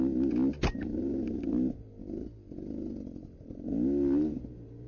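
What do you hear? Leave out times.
Dirt bike engine ridden hard on a trail, revving up and dropping back again and again as the throttle is opened and shut, with a few sharp knocks from the bike along the way.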